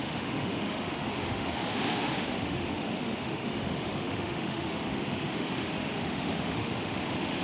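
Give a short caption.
Ocean surf breaking and washing over a shallow, rocky beach: a steady wash.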